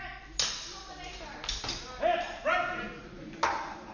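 Steel training swords clashing in a fencing exchange: three sharp metallic strikes with a brief ring, about half a second in, just under two seconds in and near the end, with short vocal calls between them.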